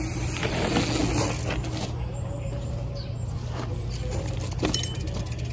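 Mountain bike riding downhill on dirt: a steady low rumble of tyres and wind, with sharp knocks about a second in and again just before five seconds, and a fast, even ticking near the end.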